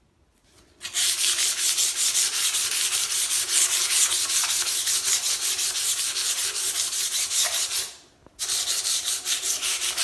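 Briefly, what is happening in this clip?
Quick back-and-forth hand scrubbing of an old pellet gun's metal barrel with a pad, making a harsh, rasping hiss.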